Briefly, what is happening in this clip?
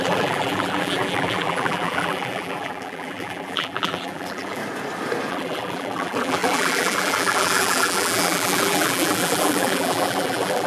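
Tri-ang and Lima model trains running on sectional track: the whirr of small electric motors and the rattle of wheels over the rails, growing louder and fading as trains pass close.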